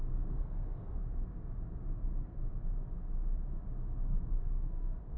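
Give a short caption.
Cabin noise of a Renault ZOE R110 electric car driving at town speed: a steady low tyre and road rumble.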